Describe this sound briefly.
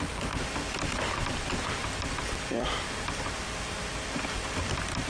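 Computer keyboard typing: irregular, quick keystrokes as a line of code is typed.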